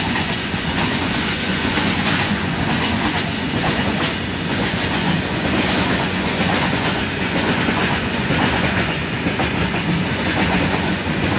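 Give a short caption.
Wheels of a long freight train's wagons rolling past at speed: a steady, loud rumble with fast clickety-clack over the rail joints.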